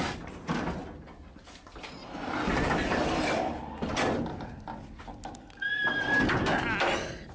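Manually operated up-and-over garage door being hauled open by hand, rumbling and scraping as it runs up its tracks, with a short squeal about six seconds in.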